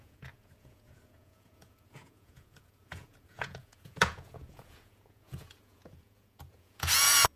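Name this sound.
power driver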